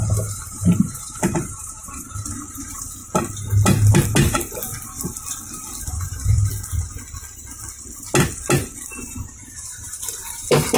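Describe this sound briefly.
Scattered clinks, taps and scrapes of a spoon against a steel frying pan and mixer-grinder jar as fried ivy gourd slices are tipped into the jar, over a steady faint hiss.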